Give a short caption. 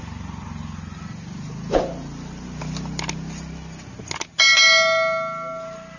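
A stainless-steel plate rings out when knocked against a stone slab.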